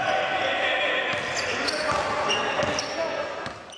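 Basketball game sound in a gym hall: voices calling and echoing, with a ball bouncing and a few sharp knocks on the court. It fades out near the end.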